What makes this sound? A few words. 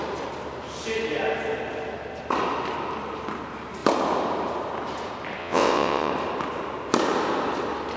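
tennis ball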